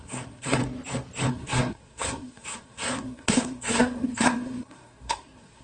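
Hand ratchet wrench clicking through short repeated strokes, about two a second, as fasteners are run in; the strokes stop a little after four and a half seconds in.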